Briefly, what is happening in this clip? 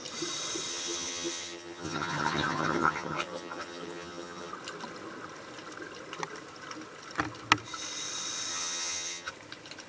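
Scuba regulator breathing underwater: a hissing inhale through the demand valve.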